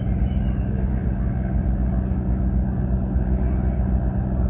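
Steady low engine drone, unchanging throughout.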